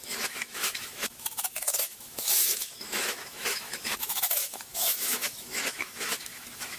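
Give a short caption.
Close-miked ASMR mouth and eating sounds.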